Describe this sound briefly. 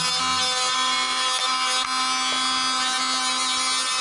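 Electric nail drill running with a thick ceramic bit, a steady whine with a light grinding as it files the gel arches of a nail.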